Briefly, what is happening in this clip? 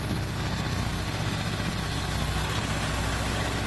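Walk-behind gas snowblower's engine running steadily while the machine clears snow and throws it from the chute.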